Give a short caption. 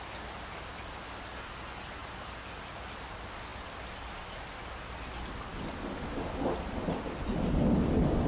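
Steady rain falling with an even hiss.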